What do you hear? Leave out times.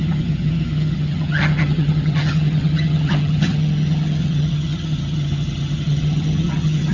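Ford Ranger pickup's engine idling steadily while the truck creeps along.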